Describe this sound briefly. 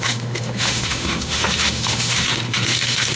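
A dry sheet of toasted nori seaweed crinkling and crackling in irregular little snaps as hands fold and press it around a rice filling.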